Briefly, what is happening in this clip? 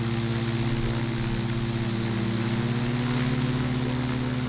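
Rotax 582 two-stroke twin on a newly built gyroplane running on its first start and turning the propeller.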